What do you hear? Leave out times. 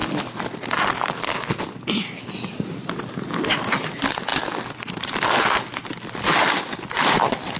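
Gift wrapping paper being crumpled and torn off a present wrapped in many layers, in a quick run of crinkling rustles and rips one after another.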